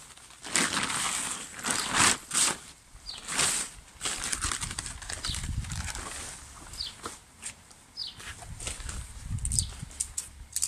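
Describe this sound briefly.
Nylon tent fabric rustling and flapping as a one-man tent's inner is unfolded and spread out, with irregular clicks and knocks from its shock-corded poles being slotted together.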